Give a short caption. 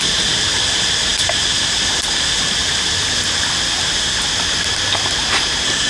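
A steady insect chorus in the forest, a held high drone of several pitches.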